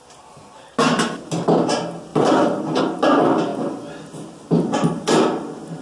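Galvanized sheet-metal box being handled with a hand tool during assembly: a string of sharp metal knocks and clanks, each ringing briefly, starting about a second in.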